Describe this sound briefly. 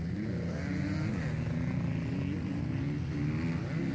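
Several enduro motorcycles racing past close by, their engines revving up and down with the notes overlapping.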